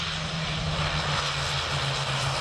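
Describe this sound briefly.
ATR twin-turboprop airliner landing.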